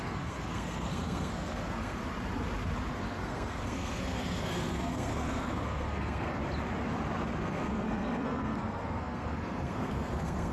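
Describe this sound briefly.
Road traffic.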